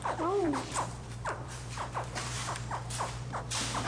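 A baby alligator's short, wavering chirp about half a second in, over scattered rustling and clicking as eggshells and damp nesting material are handled among the hatchlings. A steady low hum runs underneath.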